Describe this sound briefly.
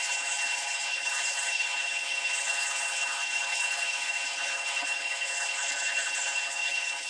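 Scroll saw running at a steady speed, its reciprocating blade giving a steady pitched buzz as it cuts wood.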